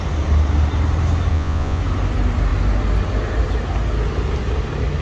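Road traffic with cars passing, a steady low rumble.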